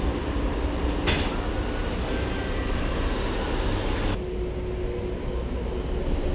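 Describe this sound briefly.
City street traffic: a steady rumble of engines.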